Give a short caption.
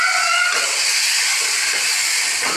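A steel ladle scrapes and knocks against a steel kadhai as chopped vegetables are stirred, with the frying food sizzling and the kitchen chimney's fan running steadily.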